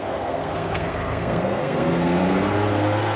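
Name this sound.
buggy engine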